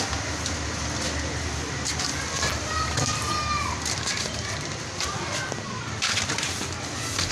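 Footsteps climbing stairs and phone handling noise: irregular clicks and knocks, with two sharper knocks about three and six seconds in.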